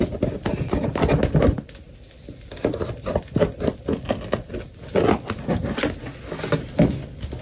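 Knife cutting through a baked pizza's crust: a run of crackling, tearing strokes for about two seconds, then scattered single cuts.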